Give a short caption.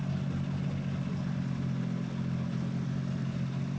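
Mini excavator's diesel engine running steadily, its note swelling and easing as the machine digs, with a few sharp knocks scattered through.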